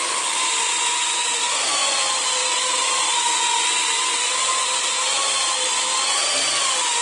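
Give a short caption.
Small quadcopter drone hovering, its four electric motors and propellers giving a steady whine over a high hiss. The pitch keeps wavering up and down as the rotors speed up and slow down, the flight controller constantly adjusting thrust to hold height and yaw.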